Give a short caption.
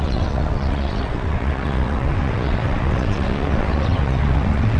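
Outdoor ambience: a steady low rumble of wind on the microphone and distant traffic.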